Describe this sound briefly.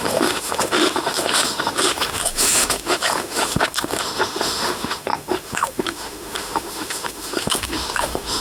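Chewing mouthfuls of KFC Extra Crispy fried chicken, with irregular sharp crunches and crackles of the crisp breading.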